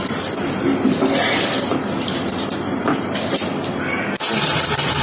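Wooden spatula stirring a thin soy-based sauce through onion and bell peppers in a non-stick wok on high heat: faint wet sloshing and bubbling with light scrapes and clicks. Near the end it gives way abruptly to a louder, steady hiss of the thickened sauce cooking.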